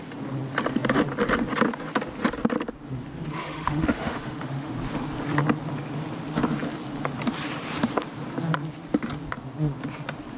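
Swarm of giant honey bees buzzing around the nest: a steady low hum, with many short clicks and rustles scattered through it.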